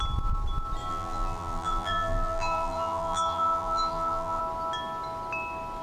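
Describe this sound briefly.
Chimes ringing: single struck notes at scattered pitches over several long-held tones.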